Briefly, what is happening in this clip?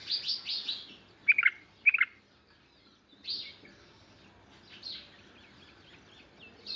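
Red-vented bulbuls chirping at the nest.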